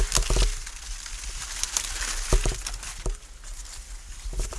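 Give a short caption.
Dry, mature corn leaves and stalks rustling and crackling as someone pushes through the rows, with sharp crinkling snaps and several louder surges.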